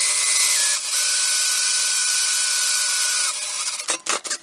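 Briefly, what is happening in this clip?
DeWalt 20V cordless drill boring holes through a steel body panel.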